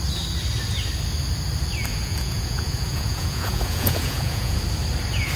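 Steady high-pitched drone of insects with a low rumbling noise underneath. A few short chirps falling in pitch come and go, and there is a single sharp click about four seconds in.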